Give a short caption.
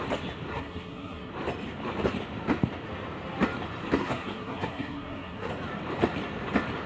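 Pakistan Railways passenger coaches rolling slowly past along a platform, their wheels clicking over the rail joints in a long, uneven run of knocks.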